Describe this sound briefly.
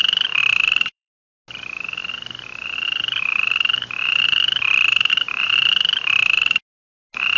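Frog calling.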